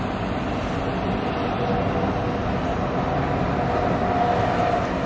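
Steady, distant rumble of city traffic, with a faint higher tone swelling about three to four seconds in.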